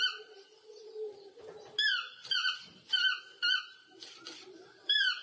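Toucan calling: a series of about nine short, yelping notes, each dropping in pitch, given in quick pairs and triplets.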